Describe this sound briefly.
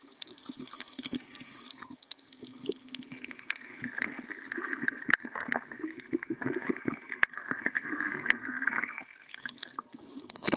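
Underwater water noise picked up by a camera in a waterproof housing: gurgling and sloshing with scattered clicks.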